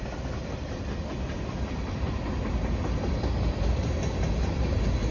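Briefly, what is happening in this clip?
Freight train of tank cars and covered hopper cars rolling past at speed, with a steady low rumble and steel wheels clicking rapidly over the rail joints.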